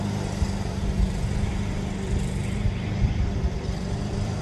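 Steady low mechanical hum over a faint even hiss of outdoor background noise, with a few soft low bumps.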